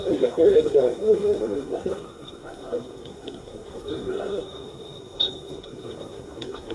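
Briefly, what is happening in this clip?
Players' voices shouting and calling across an outdoor football pitch during play.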